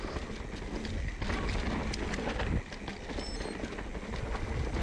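Mountain bike rattling and clattering over rough trail on a fast descent: many sharp knocks over a heavy low rumble, with a brief high squeak about three and a half seconds in.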